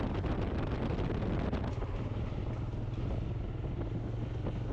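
Wind rushing over the microphone of a motorcycle riding at highway speed, with the engine's steady low drone underneath.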